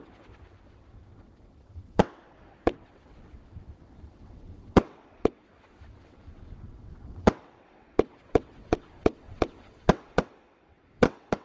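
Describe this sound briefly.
Killer Hog consumer firework cake firing.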